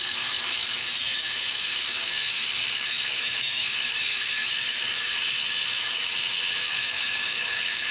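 Handheld cut-off wheel cutting through the steel frame rail of a 2001 Ford Ranger: a steady high whine with a grinding hiss, holding at one pitch.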